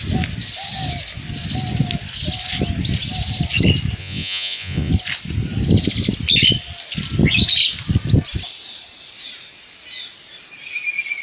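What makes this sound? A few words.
birds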